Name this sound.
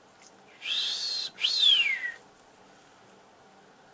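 whistle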